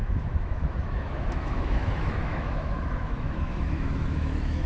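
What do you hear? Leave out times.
Road traffic on a wide city road heard from a moving bicycle: cars driving past, with a heavy low rumble from wind on the microphone.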